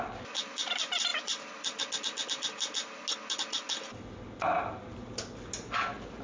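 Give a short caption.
Chef's knife chopping an onion on a wooden cutting board.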